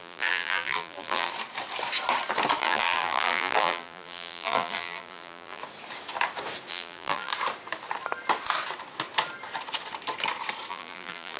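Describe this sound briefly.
Irregular bursts of clicking, tapping and rattling from a clear plastic feeder tub of insects being handled at a glass terrarium, with quieter gaps between the bursts.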